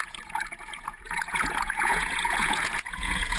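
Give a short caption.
Ocean whitewater rushing and splashing over a bodysurfer riding a wave with a handplane, heard through an action camera at the water surface, with sharp knocks of water hitting the camera.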